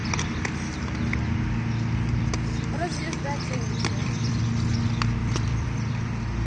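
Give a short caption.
Inline skate wheels rolling and clicking on asphalt under a steady rushing noise, with faint children's voices now and then.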